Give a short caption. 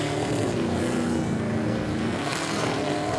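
A mega mud truck's engine working in a mud pit, its revs dropping and climbing again several times.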